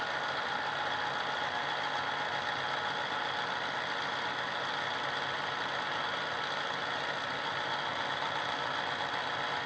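Cuisinart Pulp Control citrus juicer's electric motor running steadily in its fast-spin mode, set off by pressing the cover down. It spins the pulp in the sieve to draw out the last of the juice.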